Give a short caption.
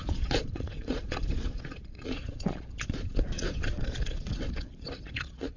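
Close-miked eating sounds.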